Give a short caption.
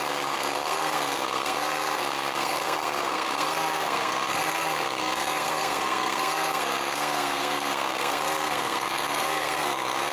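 Losi MTXL's two-stroke gas engine idling during a heat-cycle break-in.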